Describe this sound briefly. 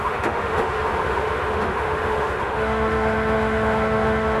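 Fire engine siren sounding a fast, continuous warble.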